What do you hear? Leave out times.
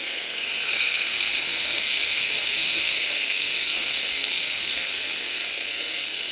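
LEGO Mindstorms NXT servo motors whirring with a high whine as they drive the plastic Technic gears of a crane model's boom.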